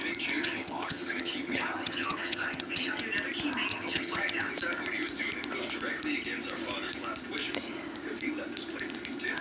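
Rapid, irregular taps of a phone's keyboard clicks as a text message is typed, several a second, over faint whispering and a steady low hum.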